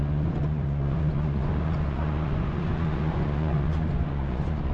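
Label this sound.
vehicle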